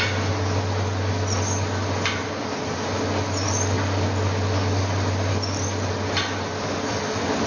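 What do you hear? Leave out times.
Stationary steam engine driving a rice mill through its flywheel and flat belts, running steadily.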